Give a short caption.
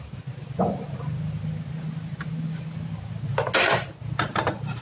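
Handling noise on a wooden workbench as power adapters and multimeter test leads are moved: a few clicks and knocks.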